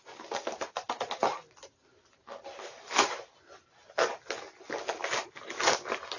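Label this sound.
paper envelope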